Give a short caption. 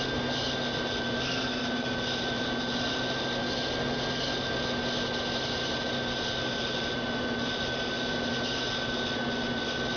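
Electric motors and propellers of an FPV aircraft whining steadily, picked up by its onboard camera along with wind noise. The pitch steps slightly up or down now and then as the throttle changes.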